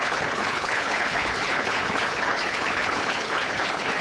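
Audience applauding steadily: many people clapping at the close of a talk.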